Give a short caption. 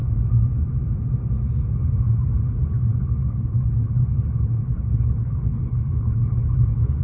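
Kintetsu 80000 series "Hinotori" limited express train running at speed, heard from inside the passenger cabin: a steady low rumble of wheels on rail.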